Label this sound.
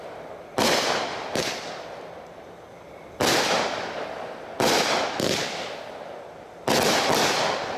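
firework cake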